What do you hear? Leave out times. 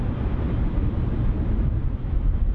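Boeing 747-400's four GE CF6-80C2B1F turbofans at takeoff power, a steady jet roar as the aircraft rolls away down the runway.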